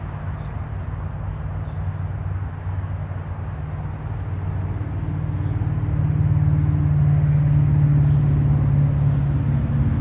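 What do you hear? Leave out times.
A vehicle engine running with a steady low hum that swells and fades a couple of times.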